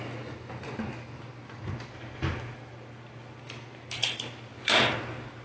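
A few light clicks and knocks, with one sharper, louder knock about four and a half seconds in, over a steady low hum.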